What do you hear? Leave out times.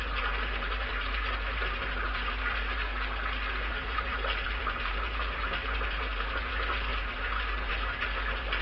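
Steady low electrical hum with an even hiss: the noise floor of a night-vision security camera's microphone. A few faint ticks sound now and then.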